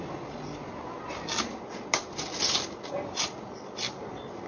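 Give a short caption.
Pointed gourd being sliced by hand on a boti, the curved floor-mounted kitchen blade: sharp, crisp cuts at irregular intervals over a low background hiss.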